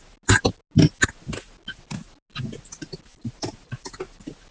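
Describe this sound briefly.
Computer keyboard being typed on.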